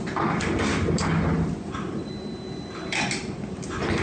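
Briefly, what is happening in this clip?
Small plastic nail-gel pots handled on a paper-covered tabletop.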